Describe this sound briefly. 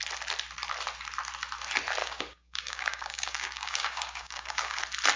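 Packaging wrap being crinkled and pulled open by hand to unwrap a small item: continuous irregular crackling with a couple of brief pauses.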